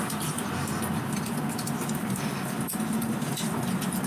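Close-up chewing and mouth sounds of someone eating rice and stew by hand, with a few sharp clicks over a low steady hum.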